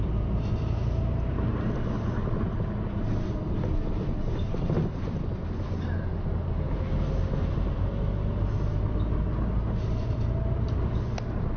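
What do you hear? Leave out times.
London bus running, heard from inside.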